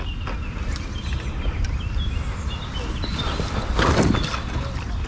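Water lapping and handling noises from a small inflatable boat on the river, over a steady low rumble, with scattered small knocks.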